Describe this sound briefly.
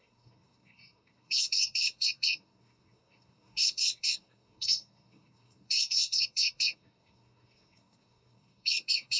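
Scarlet-chested parakeets chirping.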